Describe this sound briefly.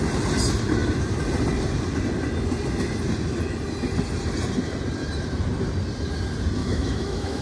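Double-stack container well cars of a Norfolk Southern intermodal freight train rolling past: a steady, loud rumble with the clickety-clack of wheels over the rail joints, and a few short high-pitched wheel squeals.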